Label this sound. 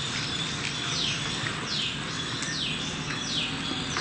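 bird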